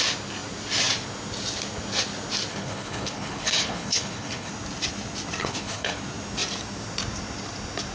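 Hands rubbing and kneading flour and water into dough on a plate: scattered short scraping rustles with a few sharp clicks against the plate, the two loudest about three and a half seconds in.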